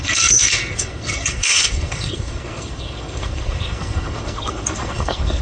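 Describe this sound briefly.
Close-up animal breathing.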